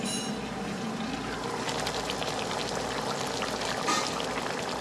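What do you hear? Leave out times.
Beef pochero stew simmering in a pan, a steady bubbling hiss.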